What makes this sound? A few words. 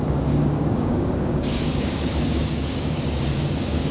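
spray gun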